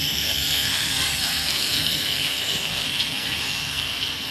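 Electric model railway train running along the track close to the microphone: a steady whirring hiss from the motor and wheels, swelling about a second in and slowly fading toward the end as it passes.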